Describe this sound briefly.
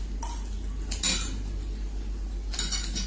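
Cutlery clinking and scraping against a dish during eating: a string of short, irregular clicks.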